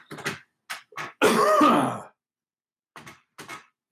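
A man coughing in a short fit: a few quick coughs, then one longer, louder cough about one and a half seconds in. Two short, quieter sounds follow near the end.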